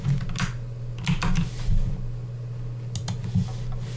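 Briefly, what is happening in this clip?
Computer keyboard and mouse clicks: a handful of separate sharp taps, some in quick pairs, over a low steady hum.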